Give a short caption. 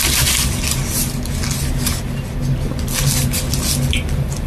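Paper burger wrapper crinkling and rustling in hand in three bursts.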